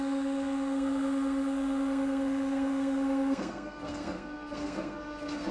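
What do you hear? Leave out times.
Hydraulic press pump running with a steady low hum as it builds pressure on a giant steel nut.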